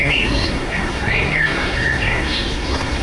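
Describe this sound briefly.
Birds chirping and twittering faintly in short scattered phrases, over a low steady background noise.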